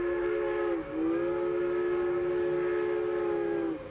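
Train whistle blowing a chord of several tones. One long blast, broken briefly about a second in, ends with its pitch sagging. A short blast follows near the end.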